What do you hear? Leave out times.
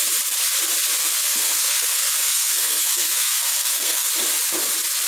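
Sliced pork and chopped garlic frying in hot oil in a wok: a steady sizzling hiss.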